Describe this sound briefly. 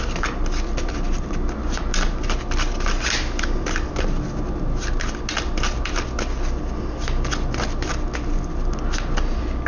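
A deck of tarot cards being shuffled by hand: a long run of irregular, quick card-on-card clicks and slaps.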